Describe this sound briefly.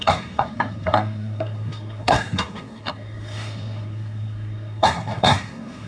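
Steel winding bars clinking against a garage door torsion spring's winding cone as the spring is wound a few more turns by hand.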